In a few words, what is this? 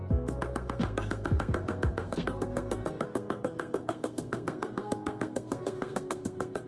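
mortar and pestle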